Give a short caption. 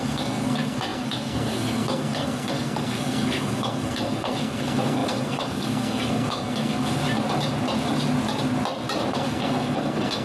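Chicken fried rice sizzling in a wok while being stir-fried.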